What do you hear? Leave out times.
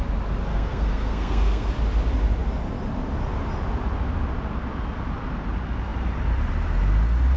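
Road traffic noise: a steady low rumble of vehicle engines and tyres.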